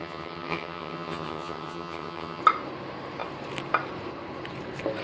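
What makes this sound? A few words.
stirring spatula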